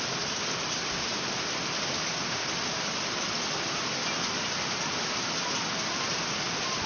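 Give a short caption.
Heavy rain mixed with hail pelting a corrugated metal roof: a loud, dense, unbroken clatter of countless small impacts.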